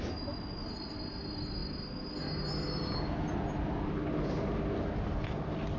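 Tamralipta Express passenger train braking to a halt at a platform. Its wheels and brakes squeal in high steady tones for about three seconds over the running rumble, then a steady low hum sets in as it comes to a stand.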